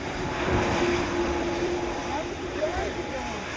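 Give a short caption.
Boeing 787-8 Dreamliner's jet engines in reverse thrust during the landing rollout.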